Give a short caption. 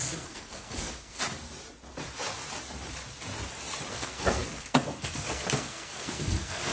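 Furniture being handled: irregular knocks, bumps and rustling as the drawers and cabinet doors of a new white wooden dresser are moved and worked on.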